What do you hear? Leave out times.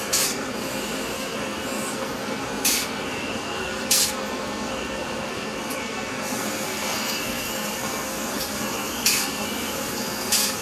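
Factory machinery noise inside an automated production cell. A loud low rumble.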